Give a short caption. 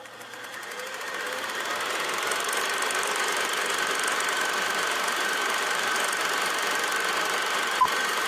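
Vintage film projector running.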